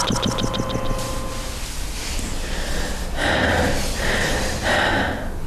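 A woman's sobbing breaths: a quick, stuttering, catching breath at the start, then about three heavy, shaky breaths.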